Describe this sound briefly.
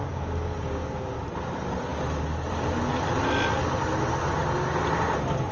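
Nissan Diesel city bus running in service, heard from inside at floor level: the diesel engine's note rises and falls several times as the bus pulls away and changes speed.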